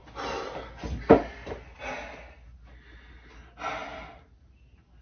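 A man catching his breath after a hard set of resistance-band exercise: heavy breathing in several separate gasps, with one short, sharper and louder burst about a second in.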